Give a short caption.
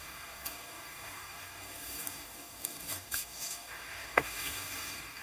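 Snap-off utility knife scoring and cutting thin printed card along a metal ruler on a cutting mat, with scraping strokes and small clicks and taps. Louder crackling of stiff card in the later part as the cut box is creased and folded.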